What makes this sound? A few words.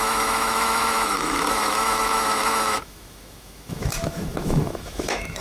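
small motor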